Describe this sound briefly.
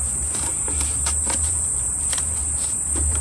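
Steady high-pitched insect chirring in the background, with a few faint, irregular clicks and taps as a toothed rubber timing belt is worked by hand onto the metal cam pulleys.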